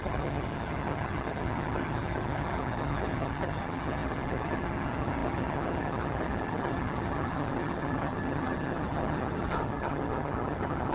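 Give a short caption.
DR1A diesel multiple unit's carriages rolling past on the rails: a steady rumble of wheels with scattered clicks over the rail joints.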